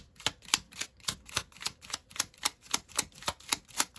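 A deck of tarot cards being shuffled by hand, cards slapping against each other in a quick, even run of clicks, about five a second.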